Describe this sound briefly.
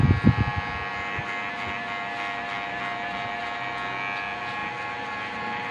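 Cordless electric hair clipper running with a steady buzz as it cuts hair held up on a comb.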